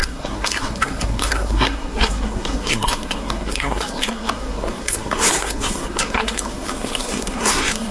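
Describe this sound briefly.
Close-up eating of whole cooked prawns: shells cracking and peeling under the fingers, with biting and chewing.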